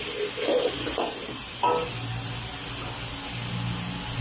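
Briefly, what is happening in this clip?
Metal spatula scraping and stirring sliced onions and tomato through sambal chilli paste in a steel wok, over a steady sizzle of frying.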